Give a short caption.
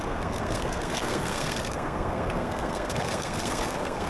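Steady rush of river current around a wading angler, with scattered small splashes and clicks.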